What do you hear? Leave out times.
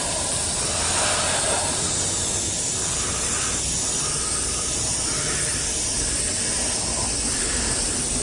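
Gravity-feed airbrush spraying paint: a steady hiss of compressed air through the nozzle.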